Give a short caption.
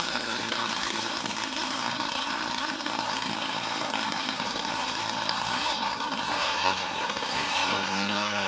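An RC model airplane's engine running steadily with a buzzing two-stroke tone, its pitch drifting slowly.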